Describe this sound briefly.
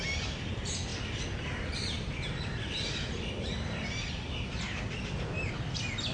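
Several songbirds chirping and singing together in a busy chorus of short high chirps and trills, over a steady low rumble.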